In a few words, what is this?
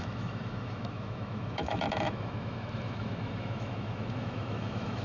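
fish splashing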